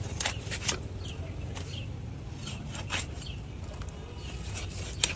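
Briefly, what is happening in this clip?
Fish being sliced by hand against a boti's fixed curved blade.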